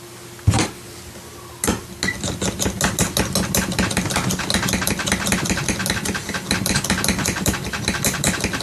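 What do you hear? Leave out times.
Paint being mixed in a small hobby-paint bottle.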